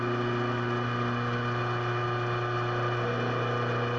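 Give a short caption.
Pantograph mill's high-speed spindle running steadily, its small cutter routing a block of wood printing type. It makes a steady machine whine of several held tones, a few of which shift slightly now and then.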